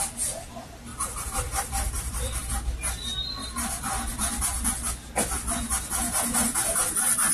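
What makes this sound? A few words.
pencil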